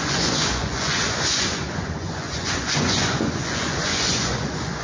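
A series of soft rustling swishes about a second apart from a person moving through a jo staff form: the training uniform's fabric, bare feet turning on the mats and the wooden staff swinging.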